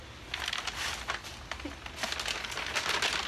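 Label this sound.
bag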